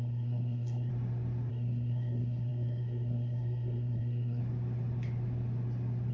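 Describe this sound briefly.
Steady low hum of room background noise.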